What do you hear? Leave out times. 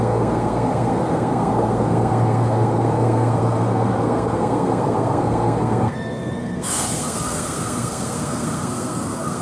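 Yoro Railway electric train heard from inside the carriage.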